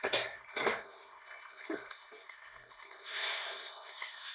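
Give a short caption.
Boiled basmati rice tipped from a steel strainer into a hot kadhai of fried vegetables.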